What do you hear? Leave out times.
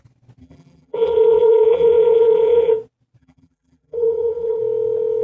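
Ringback tone from a dTEK telephone entry panel's speaker as it places a VoIP call.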